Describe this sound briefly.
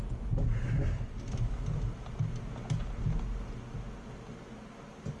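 A leather holster being moved and turned at a heavy leather sewing machine.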